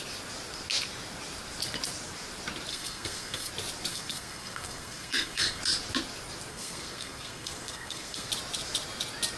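Sharp clicks and taps from handling a contact-cement can and brush while gluing a zipper: one loud click about half a second in, a quick run of three or four around six seconds, and faint small ticks between.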